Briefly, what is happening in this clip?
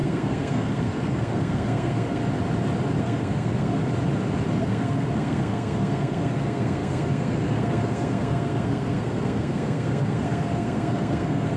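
Steady cabin noise of a Boeing 787 Dreamliner in its climb after takeoff, heard from inside the cabin: an even, low rush of engine and airflow with a thin steady tone running through it.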